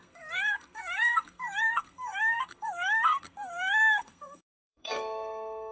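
A fluffy white puppy giving a quick run of short, high whimpering yips, about two a second, each rising then falling in pitch. The yips stop shortly after three and a half seconds in, and after a brief gap ringing chime notes begin.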